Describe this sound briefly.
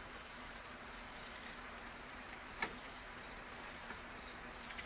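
A cricket chirping steadily.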